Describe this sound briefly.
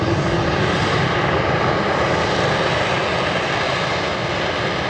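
BAE Hawk T2 jet trainers' Rolls-Royce Adour turbofan engines running: loud, continuous jet engine noise with a steady whine, swelling and easing a few times.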